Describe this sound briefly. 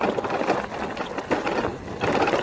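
Mountain bike rolling over a gravel forest track.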